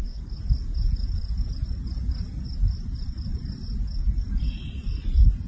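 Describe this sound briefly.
Insects chirping in a steady, fast-pulsing high trill over a low rumbling noise.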